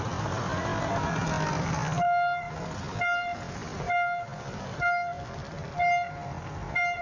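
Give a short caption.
Horn sounds: a long held blast that bends up in pitch as it ends.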